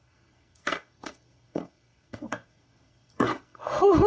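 A glass dip pen clinking and knocking: about five short, light taps spread over a few seconds, the last the loudest, as the nearly dropped pen is caught and laid on its glass pen rest.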